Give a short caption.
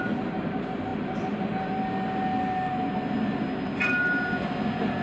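Tram running along street track, heard from the front of the car.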